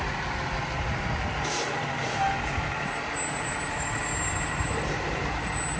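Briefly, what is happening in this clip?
Pierce fire engine's diesel engine running steadily at the roadside.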